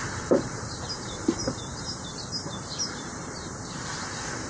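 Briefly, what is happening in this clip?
A dove cooing.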